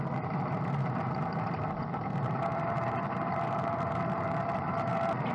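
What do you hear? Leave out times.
A motor engine running loud and steady.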